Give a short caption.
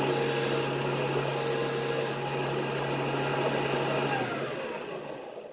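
Porter-Cable disc sander starting up and running, with the rasp of a wooden pen blank pressed against the abrasive disc coming and going as the blank's end is squared down to its brass tube.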